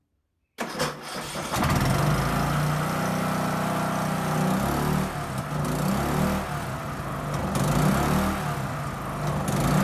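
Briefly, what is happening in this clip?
John Deere L100 riding mower engine.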